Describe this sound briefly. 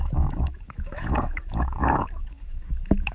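Water gurgling and sloshing around a camera held just under the surface, heard muffled through the underwater housing.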